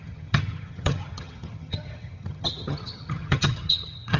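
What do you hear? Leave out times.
Several basketballs being dribbled and bounced on a hardwood gym floor, a steady irregular run of thuds from more than one ball at once.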